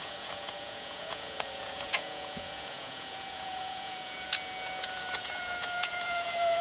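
Scattered sharp clicks and knocks of a sizing tool and metal transmission parts being handled, under a steady whine with several overtones that slowly falls in pitch and grows louder near the end.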